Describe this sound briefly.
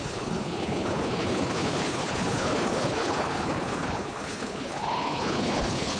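Rough-sea surf churning and washing in foam around pier pilings and over a pebble beach, with wind buffeting the microphone.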